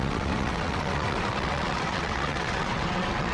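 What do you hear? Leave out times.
Vintage Scania diesel trucks driving past one after another, their engines running steadily at low speed, the engine sound shifting sharply as each truck takes over.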